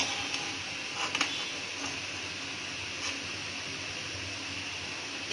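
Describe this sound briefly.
Pakoras deep-frying in oil in a steel kadai, a steady sizzle.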